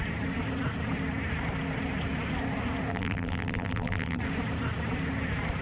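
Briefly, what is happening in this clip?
Steady, dense noise drone with a low hum beneath and fine crackling ticks above, unchanging throughout.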